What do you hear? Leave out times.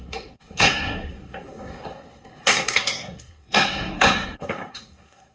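Hammer blows on the steel front brake drum of a 1970 International Scout, about five hard, irregularly spaced strikes that each leave a metallic ring, as he tries to knock the stuck drum off the hub.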